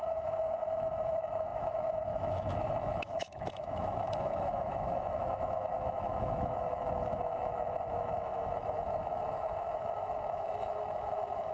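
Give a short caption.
Steady rolling hum of a mountain bike riding on asphalt, with road and wind noise.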